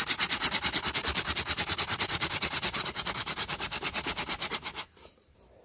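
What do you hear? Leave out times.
Hand-drill fire by friction: a hazel spindle twirled back and forth between the palms, grinding in the socket of a dry bay laurel hearth board with a rapid, even rasping.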